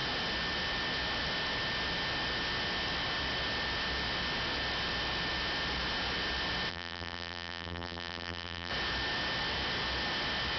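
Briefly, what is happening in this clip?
Steady electrical hiss with a low hum and two thin, steady high-pitched whines, with no programme sound over it.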